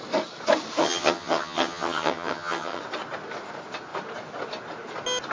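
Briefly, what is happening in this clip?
Narrow-gauge passenger coaches running along the track, heard from on board.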